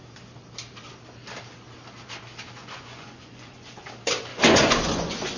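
A few faint clicks, then a loud door bang about four seconds in, a sharp knock followed by a heavier thud and rattle that dies away over about a second.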